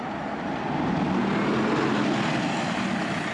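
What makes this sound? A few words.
bus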